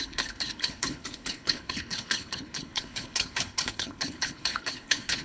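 Wire whisk beating a vinaigrette in a bowl, its wires clicking against the bowl in a quick, even rhythm of about seven strokes a second, whisking oil into the vinegar and mustard to emulsify the dressing.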